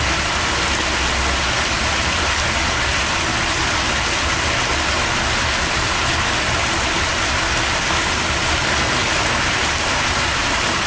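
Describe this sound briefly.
Steady rush of running water in a garden pond, with a low, even rumble underneath; no frog calls.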